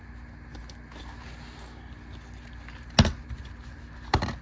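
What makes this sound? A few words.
object handling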